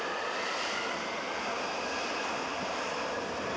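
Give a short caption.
McDonnell Douglas MD-11F freighter's three jet engines running at low power.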